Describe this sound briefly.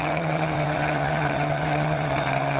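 TBS Discovery quadcopter's electric motors and propellers humming steadily and faintly, the pitch wavering slightly as the throttle changes.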